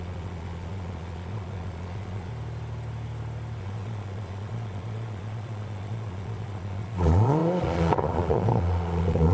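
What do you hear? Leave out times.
Toyota GR Supra (A90) engine through an Artisan Spirits full titanium exhaust with variable valves. The engine starts with a short, loud flare of revs and settles to a steady idle.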